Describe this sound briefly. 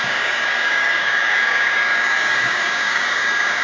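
Handheld hair dryer switched on, blowing with a steady rush of air and a high whine.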